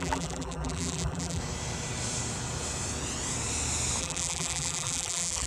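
Dynam T-28 Trojan electric RC model plane flying past, its motor and propeller making a high whine that rises in pitch about three seconds in, over a low wind rumble on the microphone.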